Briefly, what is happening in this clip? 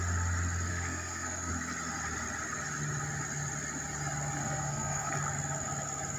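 Small boat's motor running steadily as the boat approaches.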